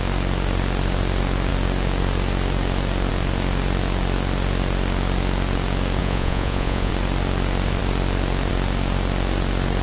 VHS VCR hum C
VHS Hum made in audacity when playing around with frequencies
tape, vcr, 80s, vhs